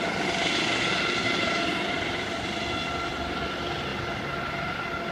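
Aerospatiale helicopter flying away, its turbine whine and rotor noise steady and slowly fading.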